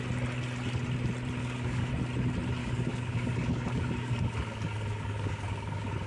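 Motorboat engine running steadily under way, with wind and water rushing past the hull. About four and a half seconds in, the engine note drops lower as the boat eases off.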